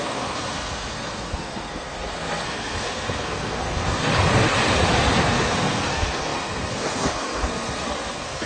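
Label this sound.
ocean waves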